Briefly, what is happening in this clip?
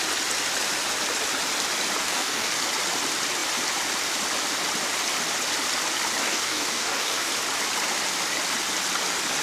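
A narrow waterfall pouring down a mossy gully and splashing into a small rocky stream below: a steady, unbroken rush of water, bright and high in pitch.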